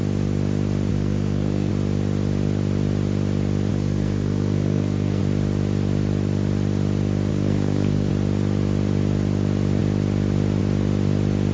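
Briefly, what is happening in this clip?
Steady low electrical hum with a stack of even overtones and light hiss, unchanging in pitch and slowly growing a little louder.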